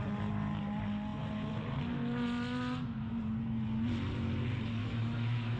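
GT race car engines running at speed as several cars pass on the circuit, their engine notes overlapping. A higher, sharper engine note joins about two seconds in and cuts off suddenly about a second later.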